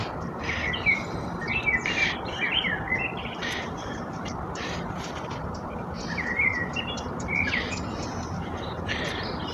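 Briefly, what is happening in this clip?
Small birds chirping repeatedly over a steady low rumble from a large construction site.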